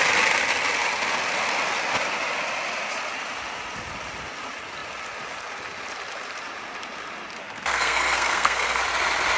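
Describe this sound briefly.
Hundreds of glass marbles rolling together down a wooden-sided perforated-board slope: a dense, continuous rattling clatter that starts loud and slowly thins out.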